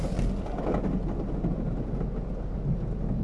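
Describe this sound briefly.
Automatic car wash spraying water onto a car, heard from inside the cabin: a steady rain-like rush of water on the glass and body with a low rumble.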